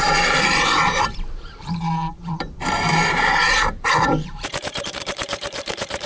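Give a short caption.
Wicked Edge guided sharpener's 200-grit stones rasping along the rusty steel edge of an old sickle. A few long, slow strokes.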